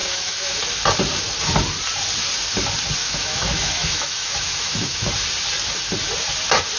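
Vegetables and chicken sizzling in a hot wok over a full flame while a wooden spatula stirs and tosses them, with sharp knocks of the spatula against the wok about half a second in and again near the end.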